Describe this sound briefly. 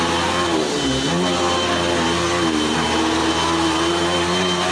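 Upright vacuum cleaner running on carpet, its motor pitch wavering slightly as it is pushed back and forth.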